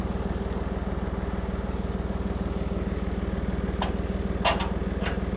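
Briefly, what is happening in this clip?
John Deere tractor's diesel engine idling steadily.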